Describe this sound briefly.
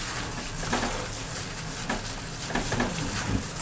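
Irregular knocks, clinks and scraping of a kitchen utensil against a bowl as chicken is worked around in its marinade.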